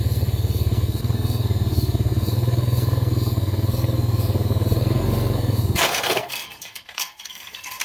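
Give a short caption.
A vehicle's engine running steadily at an even pitch as it pushes the engineless pickup in under the hoist.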